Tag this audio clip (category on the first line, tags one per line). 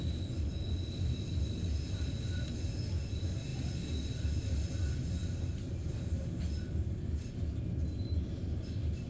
Soundscapes > Urban
chatter
announcement
urbanlandscape
metro
publictransport
train
city
zoo
newcastle